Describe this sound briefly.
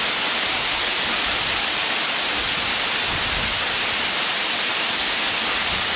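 Waterfall cascading down a rock face into a shallow pool: a steady, loud, hissing rush of falling water.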